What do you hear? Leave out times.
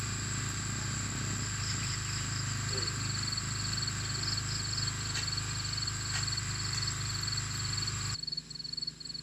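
Outdoor ambience: an insect chirping in a steady, evenly repeating high pulse over a low rumble.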